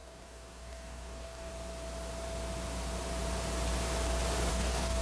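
Steady hiss that grows gradually louder, with a thin steady tone and a low hum underneath.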